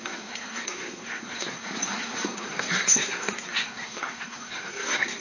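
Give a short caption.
Two small dogs play-wrestling on a leather sofa: panting and scuffling.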